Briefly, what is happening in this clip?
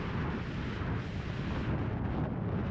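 Wind buffeting the microphone of a camera on a moving motorcycle: a loud, steady rumble, heaviest in the low end, with the bike's engine and road noise mixed in.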